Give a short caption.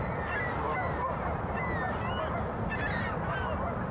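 A flock of honking birds, many short overlapping calls all the way through, over a low steady hum.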